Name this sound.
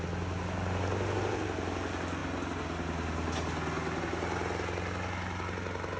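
truck engine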